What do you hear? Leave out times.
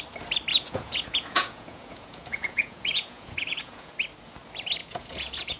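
Ducklings peeping.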